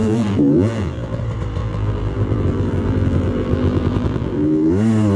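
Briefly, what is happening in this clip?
KTM enduro dirt bike engine revving under load on a steep climb, its pitch rising and falling rapidly and repeatedly as the throttle is worked and the rear wheel fights for grip.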